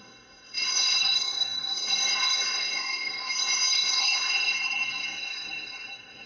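Altar bells rung three times, about a second and a half apart, marking the elevation of the chalice at the consecration. Each ring jingles briefly and then fades slowly, the last dying away near the end.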